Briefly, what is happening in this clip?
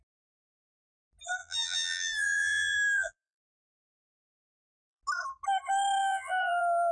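Rooster crowing.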